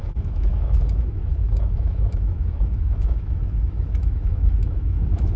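Steady low rumble of a car rolling slowly along a gravel road, heard from inside the car, with faint scattered clicks over it.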